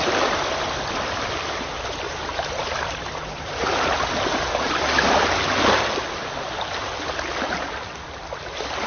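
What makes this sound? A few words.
water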